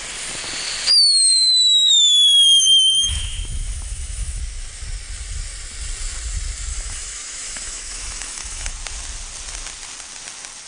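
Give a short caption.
A novelty toy-car firework ("Pink Lady") burning with a continuous hissing spray of sparks.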